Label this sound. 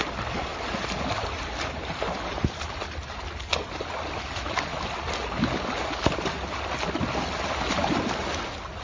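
water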